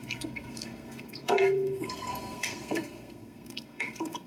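Metal ladle stirring thick creamy soup in a stainless steel pot: soft wet sloshing with a few clinks of the ladle against the pot, the loudest about one and a half seconds in, ringing briefly.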